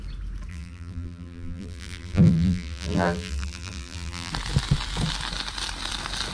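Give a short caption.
Wind on the microphone and handling noise while a fish is filleted on a cutting board.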